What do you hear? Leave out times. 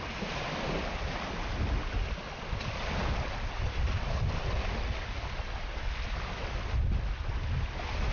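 Wind buffeting the microphone over small lake waves washing onto the shore, with low rumbling gusts.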